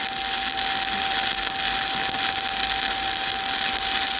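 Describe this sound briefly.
Stick-welding arc of an E7018 1/8-inch coated electrode laying a vertical-up bead.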